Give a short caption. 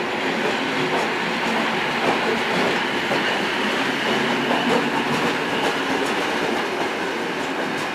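Passenger electric multiple unit running past on the station track, its wheels clattering over the rail joints.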